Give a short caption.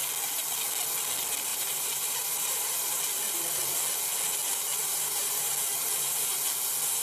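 Fiber laser marker deep-engraving an aluminium plate: a steady high hiss of the pulsed beam ablating the metal, over a low steady hum from the machine.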